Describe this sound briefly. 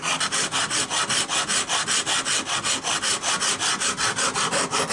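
Flat sanding block rubbed back and forth along the wooden stringers of a model boat hull in quick, even strokes, shaping them to follow the bulkheads.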